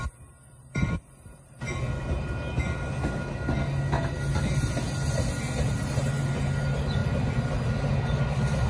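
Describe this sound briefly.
Metra bilevel commuter train running through a grade crossing.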